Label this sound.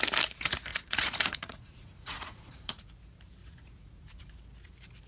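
card wrapper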